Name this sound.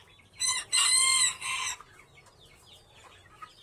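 rooster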